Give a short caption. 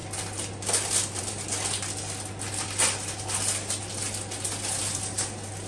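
Kitchen utensils and dishes being handled at a counter.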